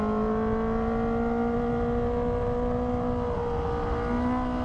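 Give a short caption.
Kawasaki ZX-10R's inline-four engine running at steady high revs under way.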